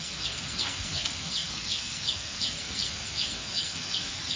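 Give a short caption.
Rural outdoor ambience.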